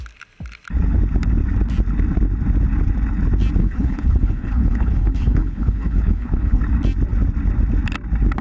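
A low, evenly repeating thump, then about half a second in it cuts to a loud, dense rumble of wind buffeting an action camera's microphone, with the rattle and clicks of a mountain bike jolting over a rough gravel track.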